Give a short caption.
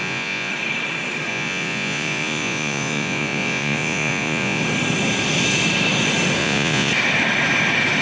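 Twin General Electric F404 turbofans of F/A-18 Hornet fighters running on the runway: a steady high whine over a broad rumble.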